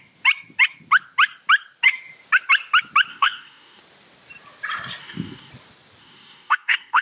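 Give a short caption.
Wild turkeys yelping.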